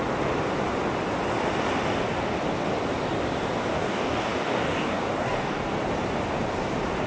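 Steady rush of a fast-flowing glacial meltwater river, an even noise of water with no breaks.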